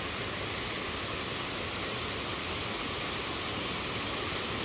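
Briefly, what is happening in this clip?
Steady rush of river water pouring over a weir.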